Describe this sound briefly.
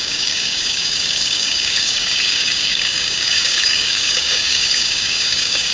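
Small pieces of luderick fillet sizzling steadily as they shallow-fry in hot oil and butter in an electric frypan, with one light click late on.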